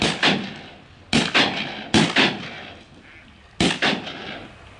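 Several shotguns firing at ducks overhead in rapid, overlapping volleys: about nine or ten sharp shots in quick clusters, each trailing off into an echo, with the last pair a little under four seconds in.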